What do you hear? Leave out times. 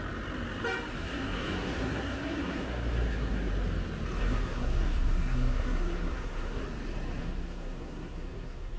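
Street traffic on a wet road.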